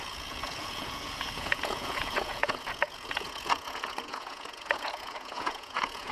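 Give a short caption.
Mountain bike rolling fast down a dirt and rock singletrack. The tyres crunch over dirt and stones, and the frame rattles in a dense run of clicks, with a few heavier low rumbles along the way.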